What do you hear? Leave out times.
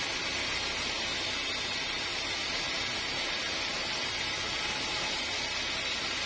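Band sawmill blade cutting along a dense-grained teak log: a steady, unbroken hiss of the blade in the wood over a low hum from the saw's drive.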